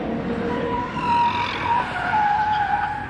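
Car tyres squealing in a long, wavering squeal as a sedan spins and drifts, with its engine running underneath.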